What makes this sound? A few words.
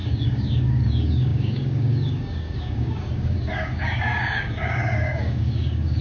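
rooster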